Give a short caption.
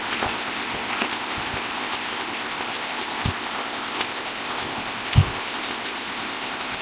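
Steady hiss of rain falling, with scattered faint clicks and knocks.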